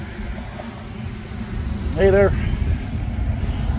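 Wind buffeting an outdoor microphone: a steady low rumble throughout, with a brief vocal sound a little after two seconds in.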